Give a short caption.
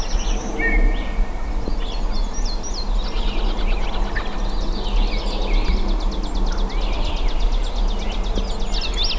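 Several songbirds singing in overlapping chirps and trills, over a steady low rumble.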